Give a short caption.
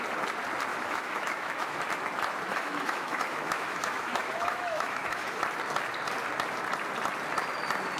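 A large audience applauding steadily throughout, with scattered voices calling out over the clapping.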